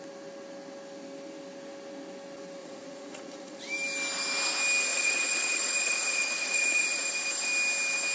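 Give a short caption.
A 3D printer's fan hums steadily, with a few small clicks of plastic parts as the extruder cover is handled.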